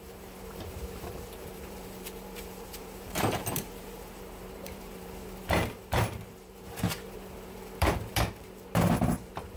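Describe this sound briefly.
A string of irregular sharp metal knocks and clanks as a dishwasher motor's copper-wound stator is struck and pried against a steel bench vise with a screwdriver to strip out the windings. A faint steady hum runs underneath.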